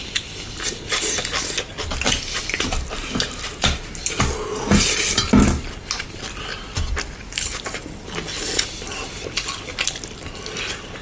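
Metal fork and spoon clinking and scraping on plates and stainless steel pots, with close-miked chewing. Scattered short clicks, the loudest clack about five and a half seconds in.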